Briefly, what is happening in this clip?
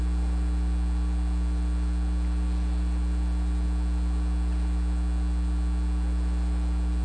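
Steady, low-pitched electrical mains hum with fainter higher tones above it. Nothing else sounds over it.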